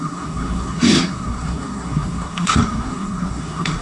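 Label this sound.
button click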